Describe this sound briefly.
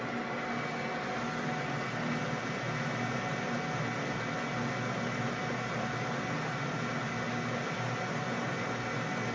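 A metal lathe running steadily, its drive giving a whine of several steady tones, while it takes a heavy cut, about a tenth of an inch deep, on a steel bar.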